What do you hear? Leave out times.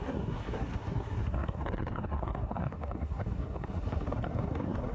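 Heavy wind buffeting the microphone of a phone held by a pillion rider on a moving motor scooter, with the scooter running underneath it.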